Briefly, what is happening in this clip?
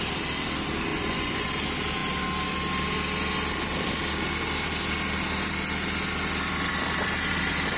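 Auto-rickshaw's small engine running steadily as it drives along, heard from inside the open passenger cabin, with road and traffic noise around it.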